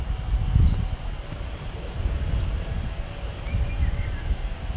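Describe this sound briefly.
Wind buffeting a head-mounted action camera's microphone in uneven gusts.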